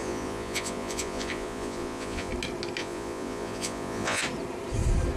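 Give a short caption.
Small clicks and taps of a graphics card's circuit board being handled and set down onto its metal heatsink.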